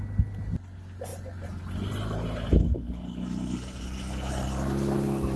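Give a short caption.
A vehicle engine running steadily.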